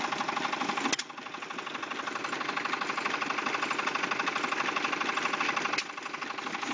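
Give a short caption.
Moteur Japy 12E vertical open-crank hit-and-miss engine running and driving a 1914 Guy & Mital plunger wine pump: a steady, fast mechanical clatter with a few sharp knocks.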